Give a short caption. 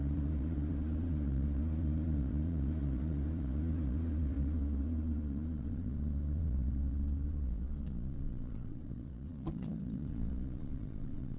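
Engine of the vehicle being driven, heard from inside the cabin, its pitch rising and falling with throttle and gear changes on a winding road.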